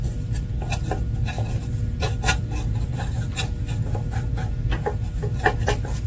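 Small paintbrush rubbing acrylic paint across a wooden craft panel: faint, irregular scratchy strokes and light ticks over a low steady hum.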